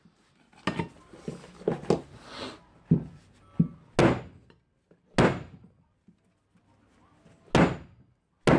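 Makita 9565 angle grinder's motor housing knocked against a wooden workbench to shake the burned field coil loose: softer knocks and rattling at first, then five sharp knocks about a second apart from about halfway.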